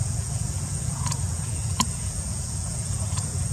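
Steady high-pitched buzz of insects over a low, even rumble, with a few faint clicks, the sharpest a little past one and a half seconds in.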